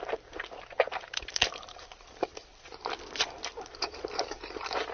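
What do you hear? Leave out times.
Close-miked slurping and chewing of spicy instant noodles: wet sucking and smacking with many quick clicks, continuing throughout.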